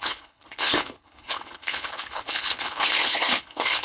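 Gift wrapping paper crinkling and tearing as it is pulled off a deck of playing cards, in a string of short rustles, loudest about a second in and again about three seconds in.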